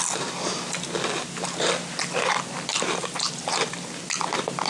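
A run of faint, irregular clicks and crunches close to the microphone, some twenty short ones spread unevenly.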